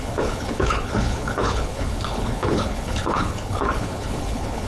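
Close-up eating sounds of a person chewing food with the mouth open, in an irregular run of short wet smacking clicks.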